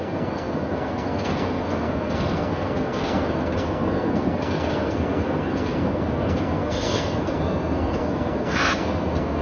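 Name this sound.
train horn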